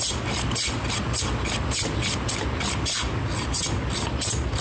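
Hand plane shaving old white oak in quick back-and-forth strokes, a rhythmic scraping cut about two or three times a second, the plane kept on the wood on the return stroke.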